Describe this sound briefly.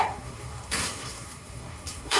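Metal clanks and scrapes of a long-handled metal utensil worked against a metal pot on a small stove: about six separate knocks.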